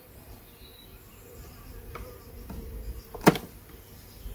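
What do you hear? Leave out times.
Honeybees buzzing faintly at an opened hive while wooden frames are handled.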